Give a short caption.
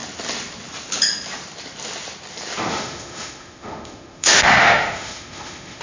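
Arrows striking a foam 3D archery target.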